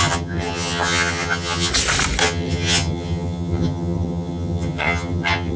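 Polymer banknotes and plastic binder envelopes being handled: soft rustling with scattered light clicks and taps, the sharpest right at the start and about four and a half seconds in.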